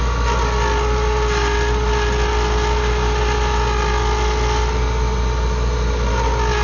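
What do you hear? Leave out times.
Harbor Freight wood lathe running with a turning chisel cutting a spinning bloodwood pen blank: a steady motor whine under the hiss of the cut, which swells a few times as the tool bites.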